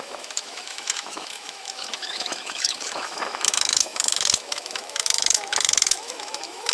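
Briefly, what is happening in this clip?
Hand tools working on old wooden planks: a quick, irregular run of rasping strokes and sharp knocks, with a few short squeaks.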